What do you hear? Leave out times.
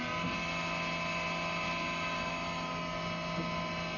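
Surface planer (jointer) running.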